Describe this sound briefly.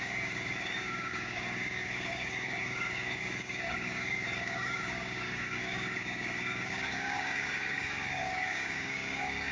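Single-cylinder Jikov 1453 engine of a VARI walking tractor running steadily under load as it pulls a tine cultivator-and-crumbler combination through tilled soil.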